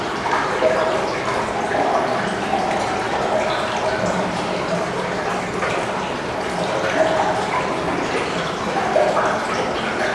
Esch-sur-Alzette, Luxembourg - Mine ambience
Water quietly flowing in a lost and abandoned tunnel in the Cockerill mine. Abiance of this place is very solitary.